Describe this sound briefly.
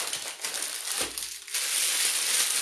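A clear plastic bag crinkling and rustling as it is shaken and handled.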